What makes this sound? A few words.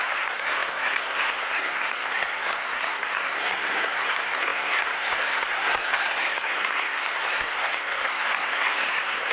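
applause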